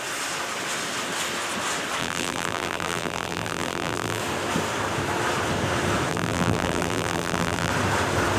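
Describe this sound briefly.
Freight cars of a mixed freight train rolling past.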